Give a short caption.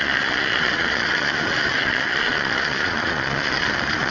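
Loud, steady rush of freefall wind buffeting a skydiver's camera microphone.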